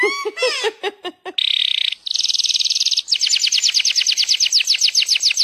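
Domestic canary singing in a cage: a couple of harsh buzzy notes, then a fast rolling trill of repeated falling notes, about a dozen a second. It is preceded by about a second and a half of high-pitched, speech-like chatter.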